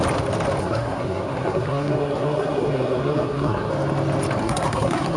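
1993 Club Car DS golf cart driving along a paved path, its drive running at a steady, unchanging pitch. Rattles and clicks from the cart's body and windshield frame come and go over the ride, with a burst of them about four seconds in.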